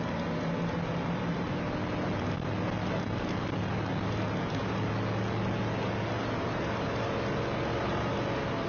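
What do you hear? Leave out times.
Vehicle engine running steadily under road and wind noise while driving, its pitch shifting slightly a few times as the speed changes.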